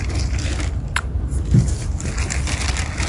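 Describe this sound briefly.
Rabbit nibbling fresh basil leaves and stems: soft, irregular crunching and leaf rustling with a few crisp snaps.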